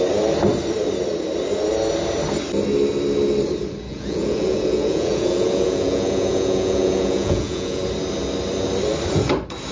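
Cordless drill running under load, boring pilot holes through fiberglass-sheathed plywood. The motor eases off briefly about three and a half seconds in, runs on, and stops suddenly near the end.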